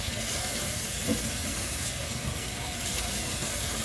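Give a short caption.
Kitchen tap running into the sink while Brussels sprouts are rinsed under it, with a few light knocks.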